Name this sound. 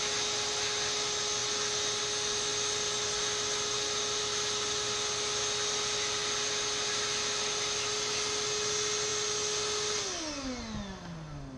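shop vacuum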